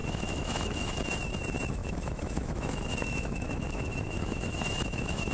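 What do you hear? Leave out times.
Wind buffeting the microphone of a camera on the roof of a moving car, with road noise. It is a loud, steady noise carrying a thin, high whistle that wavers slightly in pitch.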